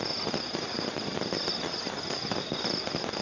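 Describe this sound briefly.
Heavy rain falling on a tent and tarp, a dense, steady crackle of drops hitting the fabric.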